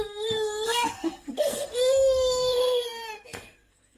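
A toddler wailing: two long, held cries at a steady pitch, the second beginning about one and a half seconds in.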